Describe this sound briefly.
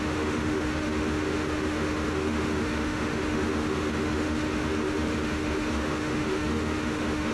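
Steady machine hum with a few fixed tones over an even hiss, unchanging throughout.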